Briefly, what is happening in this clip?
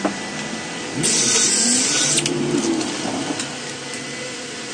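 Ryobi cordless drill boring holes and driving long wood screws into a pine 2x4 frame.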